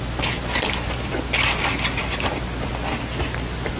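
Thin plastic wrapper and plastic glove crinkling as they are handled, with one sharp click about a second in and a short burst of crinkling soon after, then small faint ticks.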